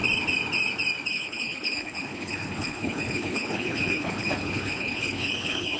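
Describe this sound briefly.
Train wheels squealing as ore wagons roll past.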